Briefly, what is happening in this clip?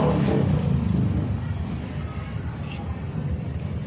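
A motor vehicle passes by.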